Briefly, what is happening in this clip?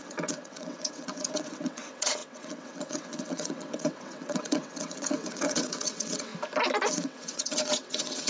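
Small scattered clicks and scratches of a thin metal pick working the plastic wire connectors and circuit board inside a Roborock S7 robot vacuum.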